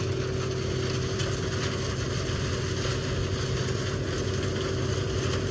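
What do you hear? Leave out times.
CLAAS Mega 204 combine harvester running steadily under load while harvesting corn: a continuous machine drone with a constant steady tone over a low hum.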